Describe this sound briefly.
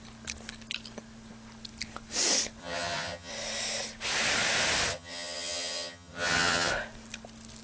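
Sharp breaths sucked in and blown out through the mouth while eating food that is hot and very spicy, in several noisy bursts.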